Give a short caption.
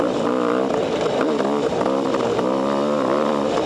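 Husqvarna two-stroke dirt bike engine, heard from the rider's own bike, revving up and down over and over as the throttle is worked on a rough trail.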